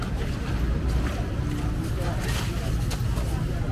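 Busy market ambience: a steady low rumble under faint, indistinct voices of the crowd, with a few light knocks.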